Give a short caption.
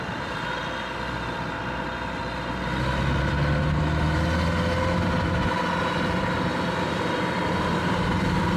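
Kubota DC-105X rice combine harvester's diesel engine running steadily, with the steady whir of its machinery.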